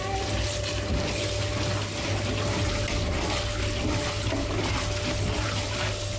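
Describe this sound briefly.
Tap water running into a pot of crab pieces in a steel sink while hands swish and rub the crabs, with scattered clicks of shell, as the crabs are rinsed clean.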